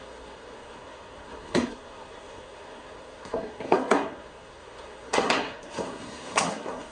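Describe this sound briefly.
Wire strippers and needle-nose pliers clicking and knocking on a plywood layout board as the wire is stripped and the tools are handled and set down.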